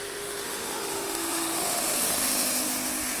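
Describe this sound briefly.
Electric motor and propeller of a radio-controlled model airplane whining in flight, its pitch sliding as the plane passes by. Stretches of low wind rumble on the microphone come and go.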